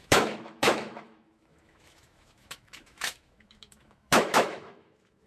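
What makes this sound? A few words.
gunshot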